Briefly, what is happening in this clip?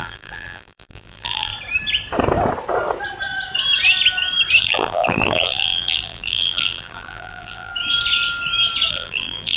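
A small bird chirping over and over in quick runs of short high notes.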